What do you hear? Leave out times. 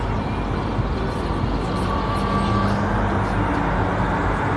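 A vehicle engine running steadily, a low hum over an even rushing noise.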